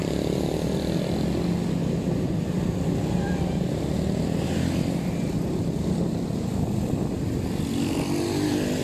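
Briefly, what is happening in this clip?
A motor vehicle's engine running steadily with a low, even hum, heard while the vehicle travels along.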